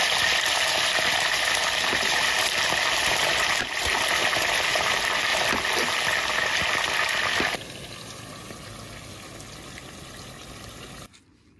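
Chicken pieces deep-frying in a pot of hot oil: dense sizzling with sharp crackling pops. It drops much quieter about seven and a half seconds in and cuts off shortly before the end.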